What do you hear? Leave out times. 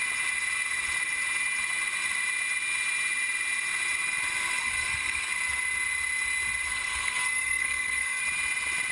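Military helicopter cabin noise through an open side door: the steady whine of the engines and transmission over the rotor and air noise.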